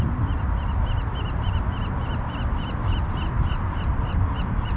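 A bird calling a rapid series of short, high chirping notes, about four a second, growing stronger and then fading near the end, over a low rumble of wind on the microphone.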